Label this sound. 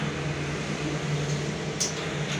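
toot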